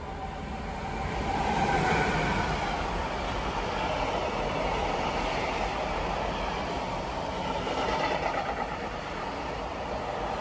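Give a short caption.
Intermodal freight train of wagons carrying lorry trailers passing at speed.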